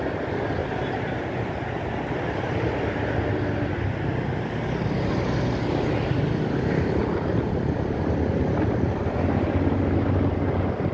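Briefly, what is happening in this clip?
Motor scooter being ridden through traffic: its engine running steadily under road noise, with other vehicles around it.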